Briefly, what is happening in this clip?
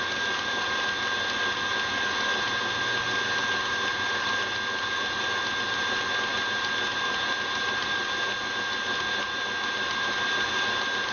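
KitchenAid stand mixer running steadily on high, its wire whisk beating thick marshmallow mixture in the steel bowl: a steady motor whine over an even whir.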